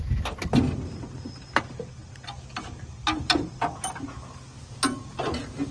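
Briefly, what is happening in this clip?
Scattered, irregular clicks and knocks from hands and a cloth working over a tractor's metal body panels and seat, over a low steady hum.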